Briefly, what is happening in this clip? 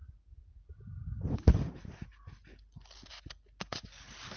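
Pages of a paperback comic book turned by hand.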